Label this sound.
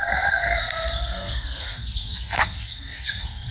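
rooster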